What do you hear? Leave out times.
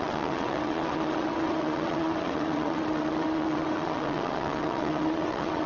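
Industrial vacuum loader running steadily: a loud, unbroken machine drone with a few constant hum tones over it.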